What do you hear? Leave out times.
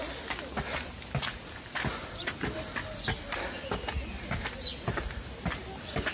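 Footsteps and handling of a hand-held camera.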